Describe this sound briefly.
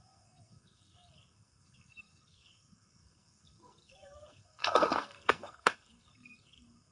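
Small birds chirping again and again.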